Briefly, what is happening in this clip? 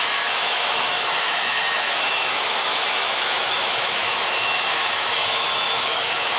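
Benchtop table saw running and ripping a board: a steady motor whine with cutting noise.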